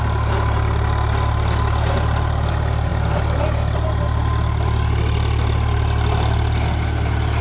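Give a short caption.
Swaraj 735 FE tractor's three-cylinder diesel engine running steadily under load, driving a rotavator through the soil.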